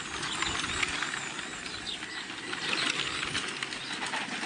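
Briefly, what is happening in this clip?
Homemade electric bicycle driven by a washing-machine motor riding past on a dirt lane.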